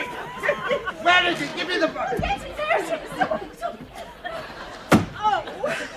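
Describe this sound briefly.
Voices talking and exclaiming.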